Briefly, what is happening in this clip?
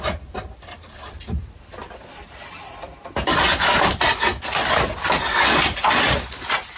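Dry reed matting scraping and rustling as it is pulled and shifted across wooden roof beams, in several bursts with quiet gaps between.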